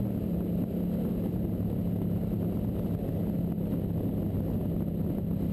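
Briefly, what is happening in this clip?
Racing motorcycle engine running hard at steady speed.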